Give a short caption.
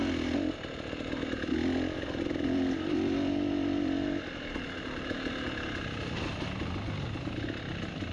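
Off-road dirt bike engine running under load, its revs rising and falling.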